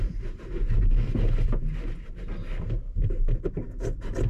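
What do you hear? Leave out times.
Ribbed floor carpet being trimmed with a blade and pressed into place on a combine cab floor: irregular scraping, rubbing and clicking of the tool and the mat.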